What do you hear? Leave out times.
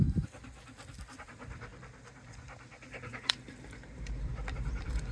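Rough collie panting quickly and rhythmically.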